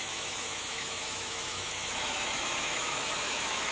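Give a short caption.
Band sawmill running steadily, its band blade sawing lengthwise through a teak log, with the drone of the mill's drive.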